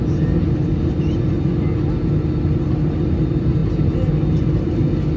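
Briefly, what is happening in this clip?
Steady low rumble inside the cabin of an Airbus A320-family airliner on the ground, from the aircraft's engines running, with a steady hum over it.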